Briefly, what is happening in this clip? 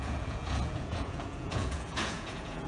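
McNeilus ZR automated side-loader garbage truck running at the curb, its engine rumbling steadily, with a few sharp clanks and bangs from the side arm and cart.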